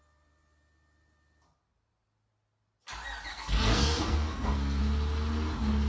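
Honda J32 3.2-litre V6 firing up for the first time after an engine swap: after a faint hum, the starter cranks about three seconds in, the engine catches and flares up in revs, then settles into a loud, steady idle.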